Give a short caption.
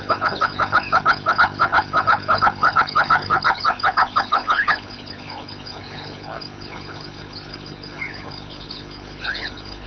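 Birds calling in the bush.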